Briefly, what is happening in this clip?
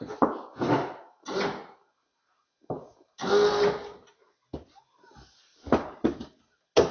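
Power convertible top mechanism of a 1964 Ford Thunderbird cycling: short runs of electric motor hum broken by clunks and knocks from the top linkage and trunk lid.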